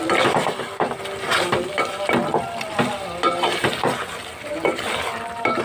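Flat wooden spatula stirring chicken curry in a metal pot, knocking and scraping against the pot in quick, irregular strokes.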